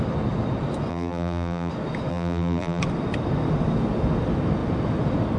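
Steady rumble of surf and wind, with a few light clicks from the cap of a plastic oil bottle being worked open between about half a second and three and a half seconds in.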